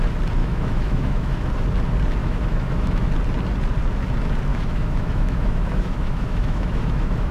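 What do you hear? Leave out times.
Car driving on a wet expressway in the rain: a steady, unbroken low rumble of road and tyre noise with a hiss above it.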